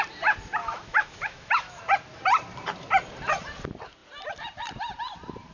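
Dog barking rapidly and excitedly, about three sharp barks a second. About three and a half seconds in, the sound cuts to quieter, repeated yips.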